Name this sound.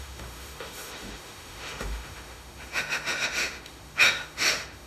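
breathing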